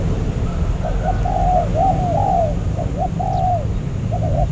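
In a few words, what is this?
dove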